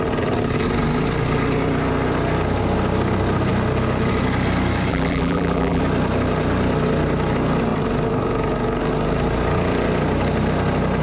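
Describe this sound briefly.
Honda-clone 212cc single-cylinder four-stroke engine running steadily at an unchanging speed, pushing the small aluminium boat's surface drive against a fast river current, with water rushing and splashing along the hull.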